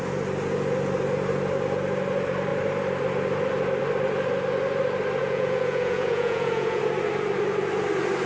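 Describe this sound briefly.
Motorcycle engine running hard at sustained high revs, echoing inside a road tunnel.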